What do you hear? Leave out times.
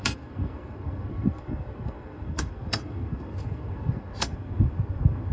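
Scattered sharp clicks from the pickup truck's interior controls and shifter being handled, over a low, uneven rumble of handling noise inside the cab.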